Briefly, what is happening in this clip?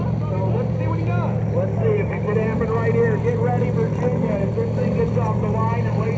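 An engine running steadily at idle, a low even drone, under several people talking at once.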